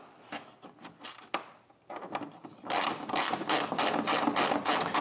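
Ratcheting driver clicking as screws are tightened. There are a few scattered clicks and taps at first, then from about halfway a fast, even run of clicks, roughly five a second.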